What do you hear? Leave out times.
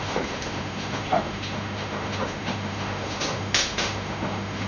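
Bichon Frisé puppies scratching and moving on a hard vinyl floor.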